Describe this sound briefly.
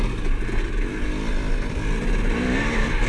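Dirt bike engine running hard along a singletrack trail.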